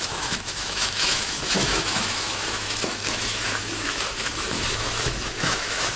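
Tissue paper and plastic bubble wrap crinkling and rustling as hands dig through a cardboard box and pull out a wrapped jar: continuous crackling with many small sharp clicks.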